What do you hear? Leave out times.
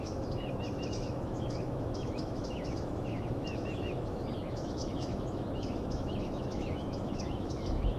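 Several small birds chirping and calling continually, their short quick notes overlapping, over a steady low rumble of background noise.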